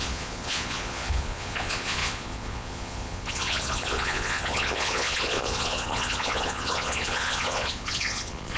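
Liquid poured from a bottle through a plastic funnel into a plastic gallon jug. It splashes steadily for about four seconds starting about three and a half seconds in, then stops abruptly. Light clicks and knocks of containers being handled come before and after.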